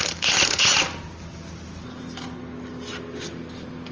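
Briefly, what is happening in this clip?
Ratchet wrench clicking on the oil pan bolts while they are tightened.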